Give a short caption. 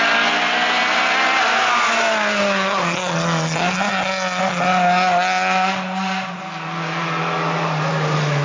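Rally cars on a tarmac special stage, one after another: engines revving hard through the corners, the pitch climbing and dropping with each gear change and lift-off.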